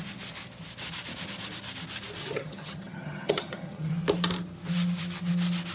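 Quick, repeated rubbing strokes from painting tools worked against a hard surface, with two sharp clicks about three and a half and four and a quarter seconds in. A low hum swells in the last two seconds.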